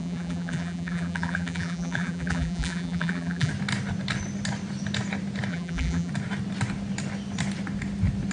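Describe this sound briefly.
Small precision screwdriver driving a screw into a Hornby 9F model locomotive's chassis: faint, irregular light clicks and ticks.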